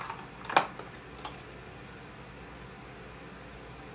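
A few light clicks and rustles from handling a glasses case and sunglasses, the sharpest click about three-quarters of a second in, then steady faint room hiss.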